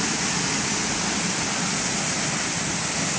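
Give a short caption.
Water jetting from a dam's outlet and spraying into the creek below.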